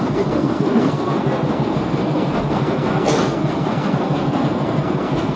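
Small wooden fishing boat's engine chugging steadily in an even rhythm, with a short hiss about three seconds in.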